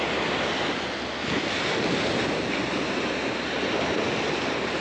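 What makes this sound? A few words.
surf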